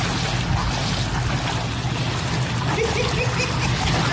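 Pool water splashing and sloshing as children paddle and play in a swimming pool, over a steady low hum. About three seconds in, a child gives a short run of quick repeated calls.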